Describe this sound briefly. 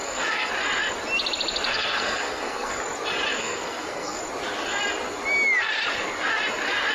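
Birds calling in the open: scattered short chirps, curved whistled notes and brief trills, over a steady background hiss.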